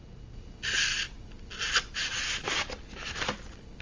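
A vinyl LP's paper inner sleeve rubbing and sliding against the shrink-wrapped cardboard album jacket as it is handled and pushed back in: a few short rustling scrapes, the loudest about a second in and another about two seconds in.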